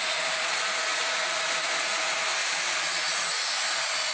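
Small electric angle grinder running steadily with an abrasive disc, grinding the bark off a lemon-tree branch: a constant grinding rasp over a steady motor whine.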